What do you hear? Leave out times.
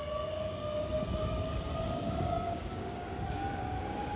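DSB Øresund electric multiple unit (Øresundståg) accelerating along the platform. Its traction motors whine in several tones that rise steadily in pitch as it gathers speed, over a growing rumble of wheels on rail.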